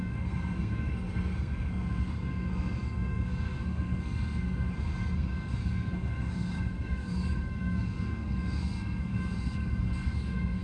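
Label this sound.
crossing bell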